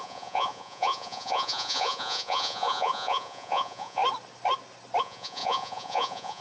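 A bird calling over and over, a short arched note about two to three times a second, keeping an even rhythm throughout.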